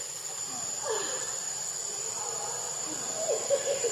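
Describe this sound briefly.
Steady high-pitched drone of insects, one unbroken tone with a hiss around it.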